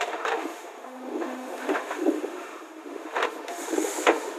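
JCB 3DX backhoe loader's diesel engine running while it digs, with about six irregular sharp knocks and clunks as the bucket works the soil.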